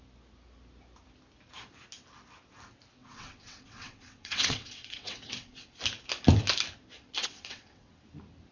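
A knife sawing through a paper-wrapped sandwich, the wrapper crinkling and rustling in short strokes. One loud knock of the blade on a wooden board about two-thirds of the way through.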